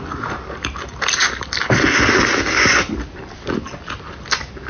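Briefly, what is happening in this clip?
Close-miked eating of spicy wide noodles and chicken feet: a steady run of wet chewing, biting and crunching.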